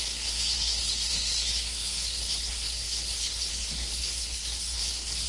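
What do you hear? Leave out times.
Chopped onion frying in hot oil in a skillet, a steady sizzle, stirred with a spoon that clicks against the pan a few times.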